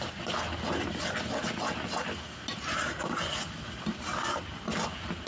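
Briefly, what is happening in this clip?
A spatula stirring a thick filling of milk and moong dal in a kadai, with irregular sharp knocks and scrapes against the pan.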